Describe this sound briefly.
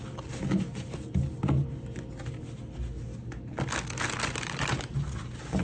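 A tarot card deck being shuffled by hand.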